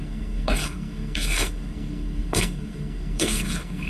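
A steel spoon scraping against the sides of a steel pot as thick chocolate cake batter is stirred, in four short, faint scrapes about a second apart.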